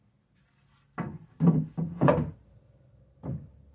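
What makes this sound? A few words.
woodworking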